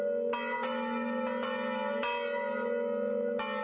après le 31 décembre cronce 01/2004
Cronce, France